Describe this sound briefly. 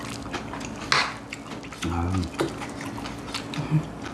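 Spoons scraping and clinking against a pan of bibimbap and against bowls as two people scoop and eat, in many short irregular clicks, with eating noises and a few brief low murmurs.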